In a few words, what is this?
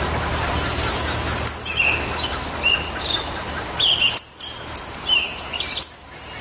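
bird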